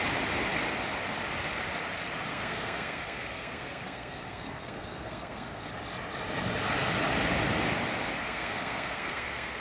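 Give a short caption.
Small sea waves washing up onto a sandy beach and drawing back, in swells that rise and fall.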